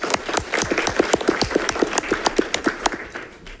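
Audience applauding: many hands clapping together, dying away near the end.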